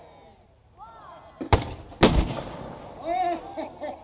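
FV433 Abbot self-propelled gun's 105 mm gun firing: two loud bangs about half a second apart, the second louder with a longer rumbling tail.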